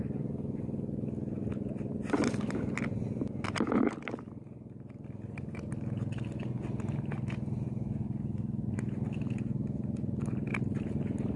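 A boat engine running with a steady drone. Two loud bursts of noise come about two and three and a half seconds in, and light scattered clicks follow.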